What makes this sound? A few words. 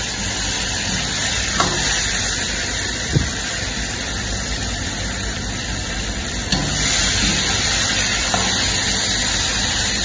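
frying pan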